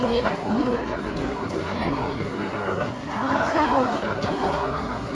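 Crowd chatter: many people talking at once in a crowded room, with one nearer voice rising above the babble about halfway through.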